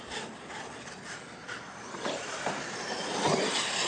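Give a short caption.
Radio-controlled monster trucks racing over ramps on a dirt track: motors revving in spurts, tyres scrabbling on gravel, and repeated knocks and clatters as the trucks hit and climb the ramps.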